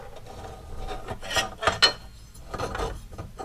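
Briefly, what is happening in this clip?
A metal speed square being handled and set against a miter saw's blade and table, with the saw switched off: metal scraping and rubbing.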